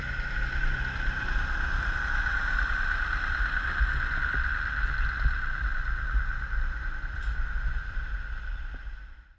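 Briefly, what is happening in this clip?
Heavy farm machinery running steadily.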